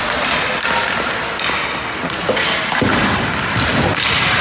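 Ice hockey play on a rink: sharp clacks of sticks and puck a few times, a heavier thud about three seconds in, and a brief hissing scrape of skate blades on the ice near the end.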